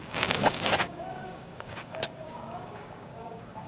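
Scissors cutting fabric or thread, with rustling cloth, for about the first second. Then a couple of light clicks, the sharper one about two seconds in, as the scissors are handled and set down on the sewing table.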